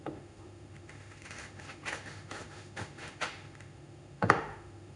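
Wooden pepper mill being twisted by hand, a run of short grinding crackles, then a single louder knock about four seconds in.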